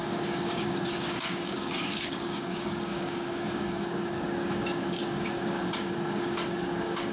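Red-hot 1045 steel hammer head quenched in a barrel of water. The water boils and sizzles against the glowing steel with scattered crackling pops, starting abruptly as the steel goes in.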